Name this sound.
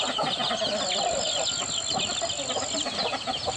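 chicken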